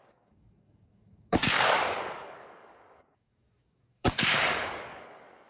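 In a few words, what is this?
muzzleloader rifle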